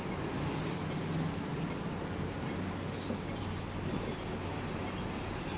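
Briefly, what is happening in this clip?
Hong Kong double-decker electric tram running along its street track, heard from the upper deck: a steady low motor hum over the rumble of the wheels on the rails.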